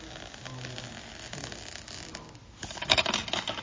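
Plastic DVD case handled and turned over in the hand: faint scratching and rubbing, with a louder run of clicks and scrapes about three seconds in.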